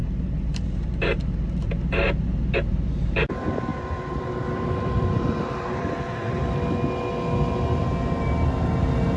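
Farm machinery engine running steadily, with a few short sounds over it at first. About a third of the way in the sound cuts abruptly to a different steady engine drone with a few steady whining tones.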